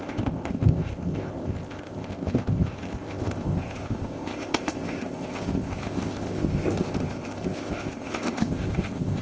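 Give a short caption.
Longboard wheels rolling over rough concrete.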